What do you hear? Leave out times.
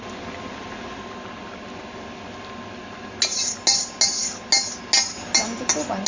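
Metal spoon clinking against a stainless steel mixing bowl as beaten egg is poured from it into a pot of soup.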